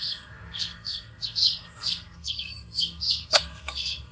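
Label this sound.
bird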